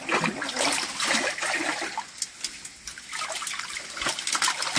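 Hands sloshing and splashing in shallow muddy water, groping through the mud for fish, with irregular small splashes and trickling.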